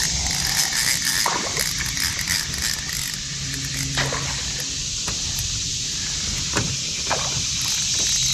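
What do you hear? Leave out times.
Spinning reel being cast and cranked, with scattered clicks and ticks from the reel and a splash as the small beetle spin lure lands. Under it is a steady high hiss, and a low electric trolling-motor hum comes and goes.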